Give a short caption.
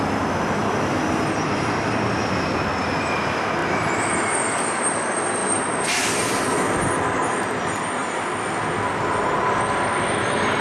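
Airbus A380 airliner's four jet engines on approach: a steady rushing noise that grows louder as the plane closes in overhead.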